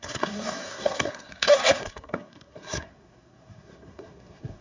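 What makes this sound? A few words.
packaging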